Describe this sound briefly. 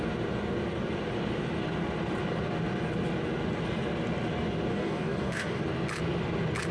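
Steady rumble and hum of airport traffic, aircraft engines and ground vehicles, heard from a distance.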